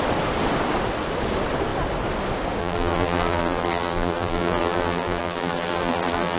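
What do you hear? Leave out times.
Small waves washing onto a sandy shore in a steady surf wash, with wind buffeting the microphone.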